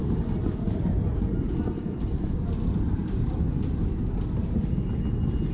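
Wheeled suitcase rolling over a tiled station floor, a steady low rumble with faint scattered ticks.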